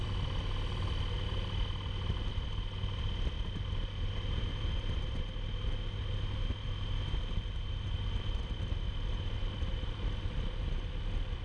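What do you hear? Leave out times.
2008 Yamaha Roadliner's big air-cooled V-twin engine running steadily at cruising speed, mixed with wind and road noise. A thin steady high tone runs over it.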